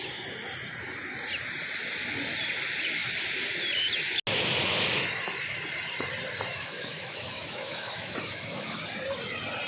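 Steady outdoor background hiss with insects chirring through the first half. The sound drops out for an instant about four and a half seconds in, then carries on as a steady rushing noise with a few faint taps.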